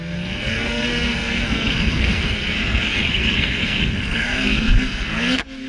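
Snowmobile engine revving hard as the sled ploughs through deep powder, its pitch rising and then holding high, with a loud hiss over it. The sound breaks off abruptly with a click about five and a half seconds in, and an engine picks up again.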